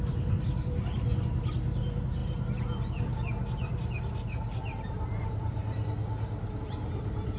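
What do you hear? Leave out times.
Miniature zoo train's engine running steadily.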